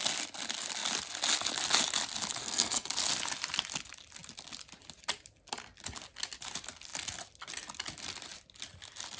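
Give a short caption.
Clear plastic packaging bags crinkling and rustling as they are handled.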